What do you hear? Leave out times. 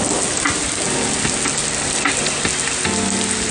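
Heavy rain falling in a steady hiss.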